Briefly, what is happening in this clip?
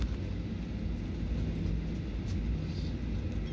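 Steady low rumble inside the cabin of a Boeing 737 MAX 8 rolling along the taxiway after landing, with a few faint ticks.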